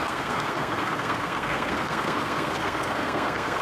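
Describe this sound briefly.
Steady rain, a soft even hiss with a few faint drop ticks.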